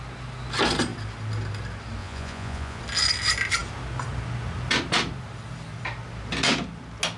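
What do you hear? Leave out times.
Metal hand tools and scooter CVT drivetrain parts clinking and knocking, irregular separate clanks, some ringing briefly, with two short rattling clusters, as the clutch and driven pulley assembly is taken off.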